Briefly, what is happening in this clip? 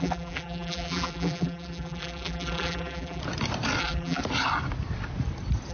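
Outdoor ambience with scattered sharp clicks and knocks, short high chirps now and then, and two brief low rumbles.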